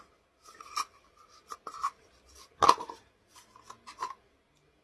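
Hands rummaging through product packaging, making scattered short scratching and rustling sounds with a few light clicks, the loudest rustle about three seconds in.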